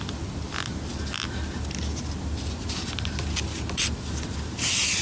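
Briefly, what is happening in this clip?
Yarn and a crochet hook being worked by hand: faint scratchy rustles and light clicks.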